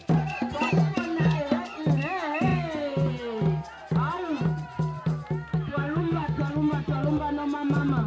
Freedom Square, Binga, Zimbabwe - Women's Day Celebration
recordings from the first public celebration of International Women’s Day at Binga’s urban centre convened by the Ministry of Women Affairs Zimbabwe